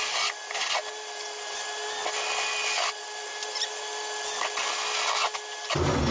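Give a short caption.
Cordless drill spinning a 2 1/8-inch hole saw to cut round corner holes in an aluminum jon boat deck.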